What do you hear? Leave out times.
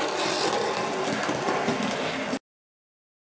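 Model railway train running on the track.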